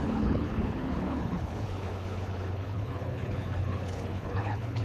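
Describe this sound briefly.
Boat engine running steadily with a low drone, under a constant rush of wind and water as the boat moves.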